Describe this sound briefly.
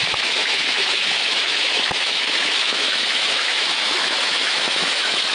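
Steady rush of water running through a stone-lined channel.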